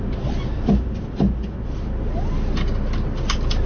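A vehicle engine idling with a steady low rumble. Two sharp knocks come about a second in, and a few light clicks follow around three seconds.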